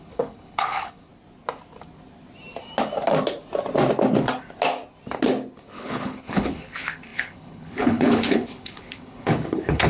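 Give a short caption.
Plastic food container being filled with orange and lemon pieces and handled, a run of knocks, clicks and clatters.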